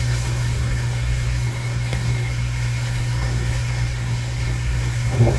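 Steady low background hum, with a few faint ticks.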